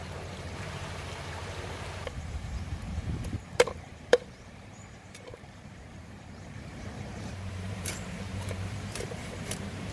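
River water sloshing and running as a plucked goose carcass is rinsed by hand in a shallow stream. About three and a half seconds in come two sharp knocks half a second apart, and near the end a few lighter knocks as a cleaver works at the carcass.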